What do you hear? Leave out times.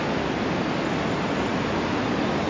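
Steady rush of Niagara's falling and rushing water, an even, unbroken noise.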